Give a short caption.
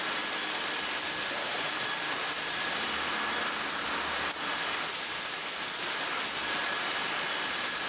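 Packaging-line machinery running: conveyors and packing machines giving a steady mechanical din with a faint steady high whine.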